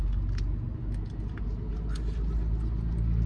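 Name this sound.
vehicle engine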